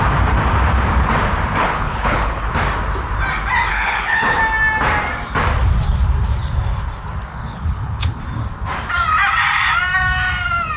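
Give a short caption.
Rooster crowing.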